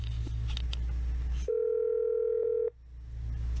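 A telephone line tone on a recorded call: one steady beep lasting just over a second, set in low hum and line noise.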